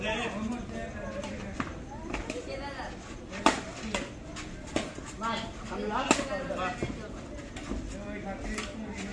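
Badminton rackets striking a shuttlecock during a rally: several sharp strikes, irregularly spaced.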